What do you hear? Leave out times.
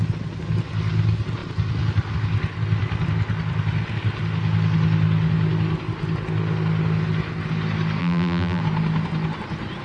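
Search-and-rescue helicopter flying low past.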